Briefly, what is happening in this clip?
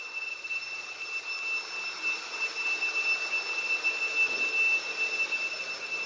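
Vacuum cleaner motor running steadily.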